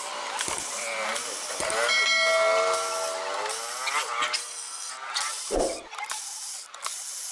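Hand-working noises: several sharp clicks and knocks, scraping hiss, and a short squeak about two seconds in that slides down in pitch, with a heavier knock near the end.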